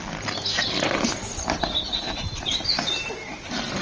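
A small stone clicking and scraping on concrete paving slabs as a papillon pushes it about, a string of irregular short knocks. Birds chirp in the background.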